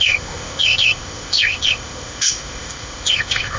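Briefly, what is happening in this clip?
Budgerigars chirping and chattering in quick runs of short, sharp, high chirps.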